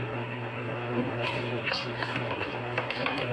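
Small metal parts of a Sanden car AC compressor clicking and clinking as they are handled, a few scattered taps over a steady low hum.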